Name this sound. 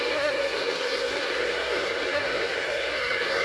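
steam whistle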